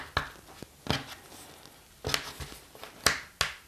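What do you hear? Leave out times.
Cardboard jigsaw puzzle pieces being picked up, slid and pressed into place on a wooden tabletop: light, irregular clicks and taps.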